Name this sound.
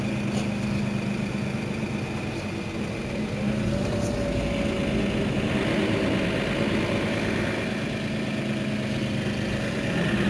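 bus engine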